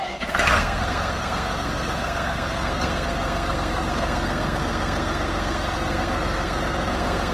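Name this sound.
tractor engine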